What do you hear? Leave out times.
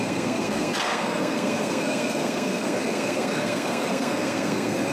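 Stretch film production line running: a steady machine hum and whir with a constant high-pitched whine, and a few isolated sharp clicks.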